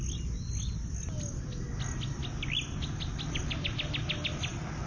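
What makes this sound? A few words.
bird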